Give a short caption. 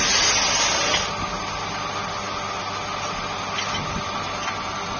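A power tool working a piece, with a steady low motor hum throughout.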